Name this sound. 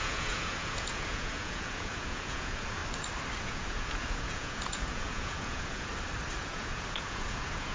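computer mouse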